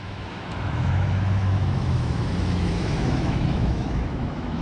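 Cars driving past on a wet, slushy road: tyre hiss that swells over the first second and then holds, with wind buffeting the microphone.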